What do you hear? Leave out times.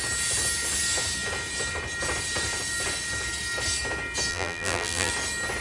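Freight train of tank cars rolling past at a grade crossing: steady rumble and clatter of the wheels on the rails, with a thin steady high-pitched ringing tone throughout.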